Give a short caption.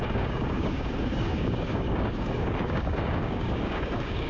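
A 2023 KTM 300 XC two-stroke dirt bike engine running while riding.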